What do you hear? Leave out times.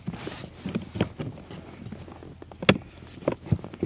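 Plastic cabin air filter cover of a Mercedes-Benz GLA 200 being worked into its housing under the dashboard by hand: a string of plastic clicks, knocks and rattles.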